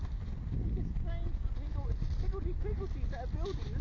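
Footsteps crunching on shingle, with wind rumbling on the microphone. Voices talk indistinctly from about a second in.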